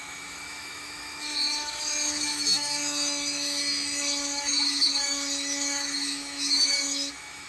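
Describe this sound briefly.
Handheld rotary multi-tool with a small bit grinding into the wooden tote of a hand plane, opening up the counterbore at its top. The motor's whine rises as it spins up.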